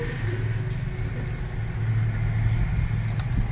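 A steady low hum, with a faint click near the end from a screwdriver on the switch terminals.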